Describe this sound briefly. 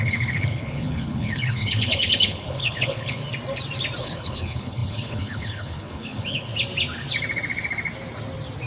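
Wild birds calling: a busy mix of short chirps and quick whistled sweeps, with rapid buzzy trills.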